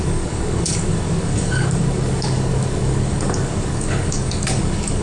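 Chhena balls deep-frying slowly in oil on a low flame: a steady sizzle scattered with sharp little pops and crackles, over a low steady hum.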